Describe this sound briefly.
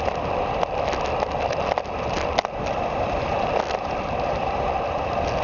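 Steady rushing wind noise on the microphone together with road rolling noise during a fast downhill descent, with frequent small crackles and clicks and no engine note.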